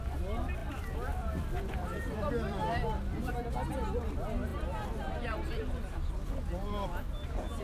Paris, Marché Richard Lenoir, Market ambience
Marché Richard Lenoir. General ambience.
Paris, France, 20 May